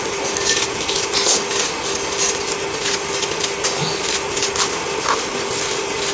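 Dry, gritty dirt clumps crumbled between fingers: faint, scattered crackles and grains pattering down, over a faint steady hum.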